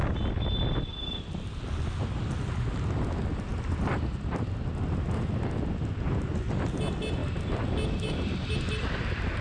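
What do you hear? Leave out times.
Wind buffeting a motorcycle-mounted camera's microphone over the steady noise of city traffic, with vehicle horns tooting several times.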